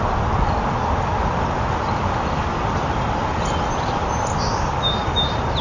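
Outdoor ambience: a steady low background noise, with a few faint, short, high bird chirps about three and a half to five and a half seconds in.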